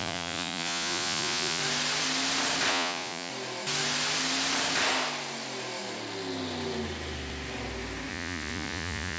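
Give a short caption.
Turbocharged, carbureted 4.8-litre LS V8 pulling on a chassis dyno.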